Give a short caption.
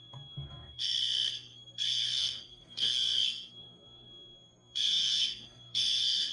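System Sensor L-series fire alarm horns sounding the temporal-3 evacuation pattern.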